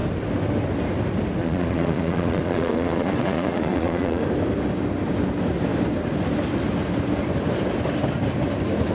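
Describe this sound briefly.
Freight cars of a passing train rolling by, steel wheels running on the rails in a loud, steady, unbroken clatter.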